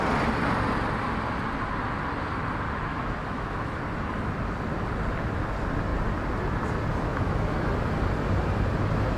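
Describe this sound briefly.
Street traffic.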